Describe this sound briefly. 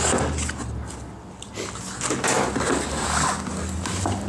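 Cardboard shipping box being cut open and handled: a knife slitting the packing tape, and cardboard rustling and scraping against a metal tabletop, in irregular bursts with a few sharp clicks.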